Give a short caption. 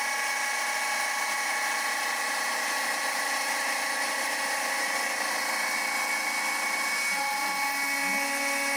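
Router with a straight bit milling a white plastic sheet: a steady motor whine with cutting noise.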